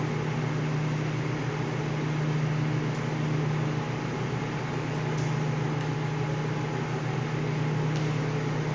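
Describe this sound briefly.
Steady low hum of the meat room's refrigeration and air handling.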